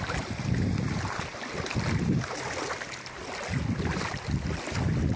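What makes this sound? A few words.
wind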